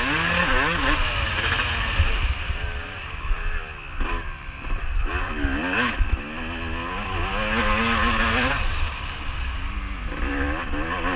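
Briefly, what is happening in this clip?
Yamaha YZ250 two-stroke motocross engine revving hard under race load, its pitch climbing and dropping again and again as the rider accelerates and shifts between corners.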